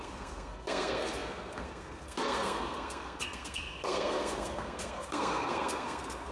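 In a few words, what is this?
impacts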